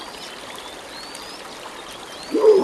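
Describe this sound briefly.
African elephant calls.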